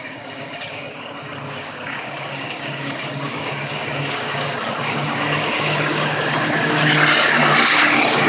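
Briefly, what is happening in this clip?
Diesel locomotive hauling passenger coaches approaching on the line, its engine running with a steady low drone that grows steadily louder as it draws near.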